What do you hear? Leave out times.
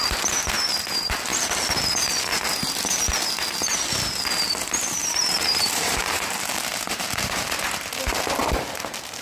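Consumer fireworks going off.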